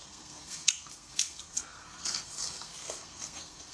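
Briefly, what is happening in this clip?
Close-miked, wet chewing and mouth sounds from eating saucy, chili-covered seafood: many short smacks and ticks at an uneven pace.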